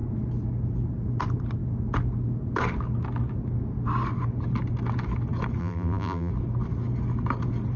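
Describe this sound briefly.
Plastic straw worked in the lid of a plastic cup of iced coffee, stirring the ice.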